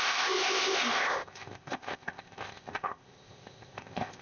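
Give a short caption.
Milwaukee router cutting into the wooden box top, its motor whine wavering and dipping under load.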